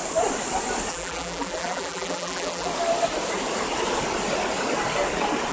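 Shallow river water rushing over a low weir of stones, a steady small-cascade hiss that eases a little about a second in.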